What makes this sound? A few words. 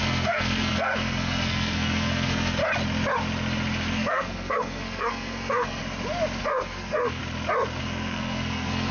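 dog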